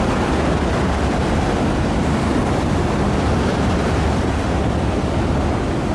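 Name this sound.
waves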